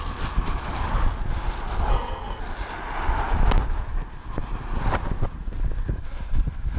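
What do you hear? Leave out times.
Wind buffeting the microphone of a bicycle-mounted camera, with road rumble from riding along a main road.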